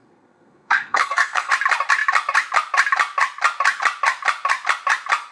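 Homemade pop-pop boat boiler, a flexible steel diaphragm soldered to a jam jar lid, clicking in and out as air is blown through its brass tubes. It is a rapid, even run of sharp clicks, about five or six a second, starting about half a second in.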